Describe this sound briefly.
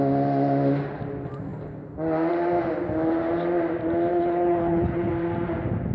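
Rally car engine running hard on a gravel stage.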